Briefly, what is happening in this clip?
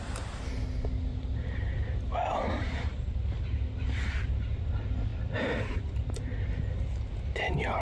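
A man whispering in a few short phrases with pauses between them.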